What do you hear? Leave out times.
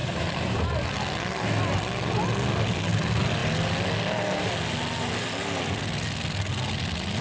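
Several demolition derby trucks' engines revving and running hard as they drive around a dirt arena, their pitch rising and falling throughout over the crowd's noise.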